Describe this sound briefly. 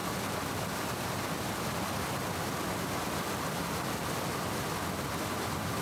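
Water spilling over a low concrete weir in a culvert and splashing into the stream below: a steady rush that does not change.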